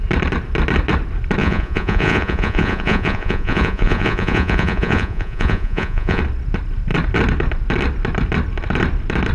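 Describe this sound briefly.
Aerial fireworks display.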